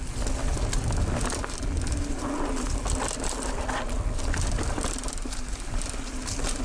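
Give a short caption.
Mountain bike rolling fast over a dirt singletrack strewn with dry fallen leaves: the tyres keep up a steady noise, with many small clicks and crackles from leaves and debris. Low rumble of wind on the rider-mounted microphone runs underneath.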